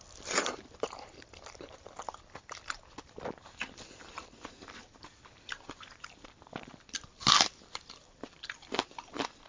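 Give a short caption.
A person eating by hand, close to a clip-on microphone: steady chewing with many crunchy bites of fried food and rice.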